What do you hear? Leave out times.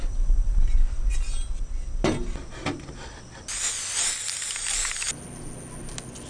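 Steel angle bracket and plastic grinder blade guard being handled: knocks, clinks and rubbing over a low rumble.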